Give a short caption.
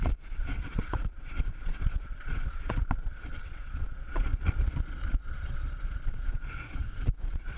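Wind buffeting the microphone of a camera on a BMX bike riding fast over a dirt track, with tyres rolling on the dirt and frequent knocks and rattles from the bike over bumps. A steady high whine sits under the noise.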